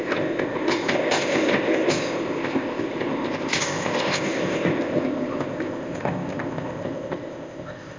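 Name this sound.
chair wheels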